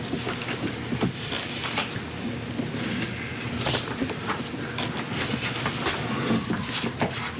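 Room noise in a meeting chamber: scattered light clicks, knocks and rustles over a steady low hum.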